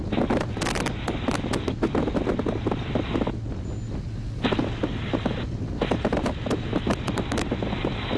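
Hawker Hurricane's Rolls-Royce Merlin V12 engine running, heard from inside the open cockpit as the aircraft rolls over grass. Wind buffets the microphone, and frequent sharp knocks and rattles come from the airframe.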